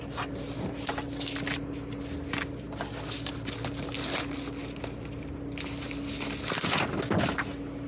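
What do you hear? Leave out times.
Kraft paper being handled and folded by hand, sped up to double speed.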